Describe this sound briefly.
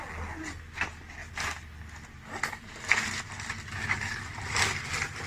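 Rustling and crinkling of a tripod's carry bag and its plastic wrapping as the tripod is pulled out by hand.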